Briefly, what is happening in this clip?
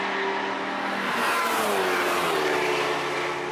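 Engines of cars and motorcycles passing at speed on a race track one after another, each engine note dropping in pitch as it goes by.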